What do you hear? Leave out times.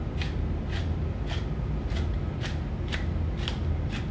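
Pepper mill grinding black pepper over raw fish fillets.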